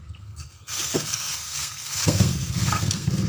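Plastic bag rustling and crinkling as hands reach in and pull out aerosol spray-paint cans, with a couple of light knocks. A low rumble sits underneath from about halfway.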